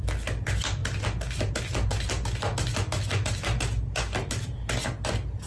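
A deck of oracle cards being shuffled by hand: a rapid, irregular run of crisp card flicks and slaps, over a steady low hum.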